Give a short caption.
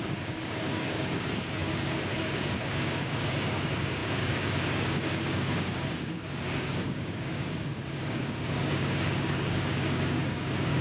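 Two diesel-electric freight locomotives, a GE C40-8W leading an EMD SD60, approaching under power and passing close by, their V16 engines a steady low drone that grows louder as they near.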